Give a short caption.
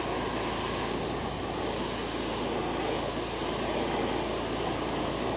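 Pressure washer jet spraying water hard against a zero-turn mower's deck and tires. It is a steady, continuous hiss with no breaks, blasting off mud and grass stains loosened by a soaked-on truck wash.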